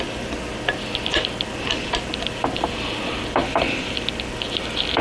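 A scattering of light, irregular metallic clicks and taps as a screwdriver tip works against an Atlas 10F lathe apron's shaft and casting. It is pressing a spring-loaded 3/16 in detent ball down so the cross-feed pull-knob shaft can slide in over it.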